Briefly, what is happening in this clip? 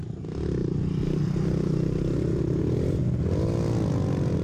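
Small off-road engines running together, a pit bike's single-cylinder four-stroke close by along with dirt bike and ATV engines, the pitch wavering up and down.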